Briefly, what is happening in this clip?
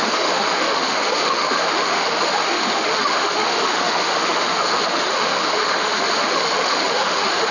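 Fast-flowing shallow stream splashing over rocks: a steady, even rush of water that holds the same level throughout.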